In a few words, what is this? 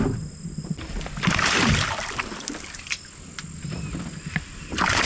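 fish splash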